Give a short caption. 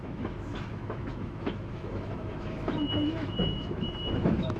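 AOMC metre-gauge electric train heard from the cab while running slowly on street track: a steady low hum with scattered clicks and rattles.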